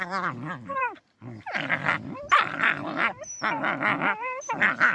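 Puppies play-fighting, growling and yipping in about five short, wavering bouts.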